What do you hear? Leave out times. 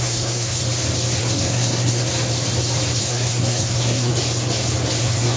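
Scrubbing a vinyl kitchen floor by hand: a continuous run of quick rubbing strokes over a steady low hum.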